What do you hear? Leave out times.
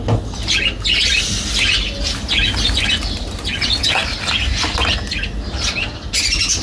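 Shiny plastic candy-bar wrappers crinkling and tearing open in quick, irregular crackles as they are handled and unwrapped.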